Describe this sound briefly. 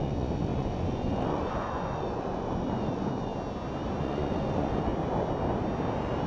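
Airflow buffeting the microphone of a paraglider's body-mounted camera in flight: a steady, loud wind rumble.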